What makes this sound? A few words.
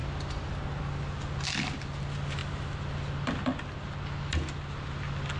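diesel engine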